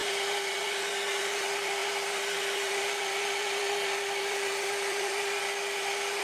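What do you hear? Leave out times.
CNC router spindle running at a steady high speed with a constant whine while its carving bit cuts a floral relief into a wooden door panel, with steady hissing cutting noise.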